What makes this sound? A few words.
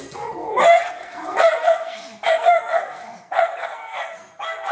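dog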